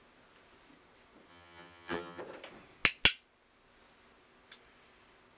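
A dog-training clicker giving one sharp double click (press and release) about two and a half seconds in, marking a puppy's sit for a food reward. A softer rustling sound comes just before it.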